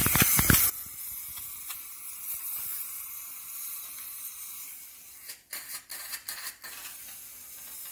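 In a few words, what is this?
surgical suction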